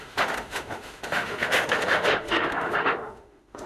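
A thin protective plastic sheet being pulled out of a computer case, crinkling and rustling for about three seconds before it stops.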